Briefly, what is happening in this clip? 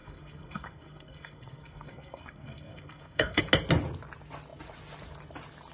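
A metal spoon stirring a thick curry in a large metal pot, clinking against the pot's sides in short runs of quick taps.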